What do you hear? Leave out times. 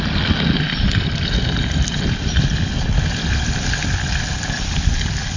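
Breaded fish frying in oil in a pan over a campfire: a steady crackling sizzle over a low rumble.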